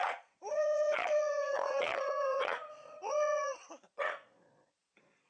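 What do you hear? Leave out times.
Two Pembroke Welsh corgis howling together in long, steady, held notes, with short sharp yips cutting through.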